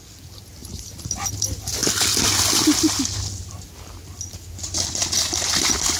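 A black German Shepherd splashing as it runs through shallow lake water, in two spells, with a few short whimpers during the first.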